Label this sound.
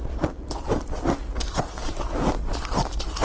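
ice chewing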